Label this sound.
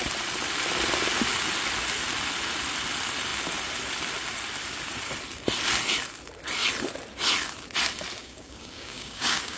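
frying pan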